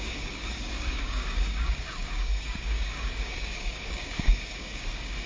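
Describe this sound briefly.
Water rushing and spraying around a pair of water skis towed behind a motorboat, with wind buffeting the microphone as a low rumble.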